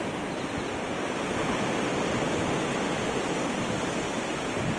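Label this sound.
ocean waves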